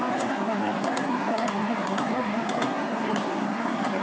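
Several faint computer mouse clicks at uneven spacing, a few each second, over a steady hiss of room and microphone noise, as the Find Next button is clicked through the search results.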